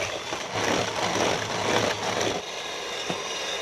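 Electric hand mixer running, a steady motor whine as its beaters whisk eggs and sugar in a plastic bowl until fluffy. The churning of the beaters is louder for the first two and a half seconds, then settles to a steadier, quieter run.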